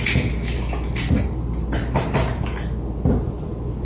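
A few soft knocks and scrapes of a whisk working muffin batter in a stainless steel mixing bowl, over a low steady room hum.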